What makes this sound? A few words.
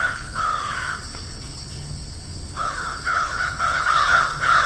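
animal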